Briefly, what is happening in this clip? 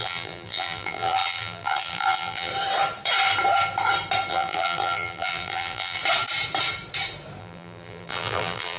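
A metal spoon scraping and clinking against a frying pan and a stainless steel bowl, stroke after stroke with a metallic ring, as the hot tempering is scraped out of the pan into curd batter.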